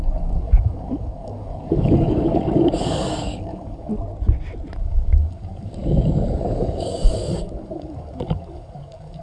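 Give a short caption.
Scuba diver breathing through a regulator underwater. Each breath is a short hiss on the inhale.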